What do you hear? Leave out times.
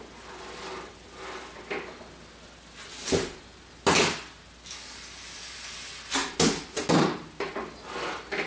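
Handling noise as tulle fabric is gathered, pulled and draped on a dress form.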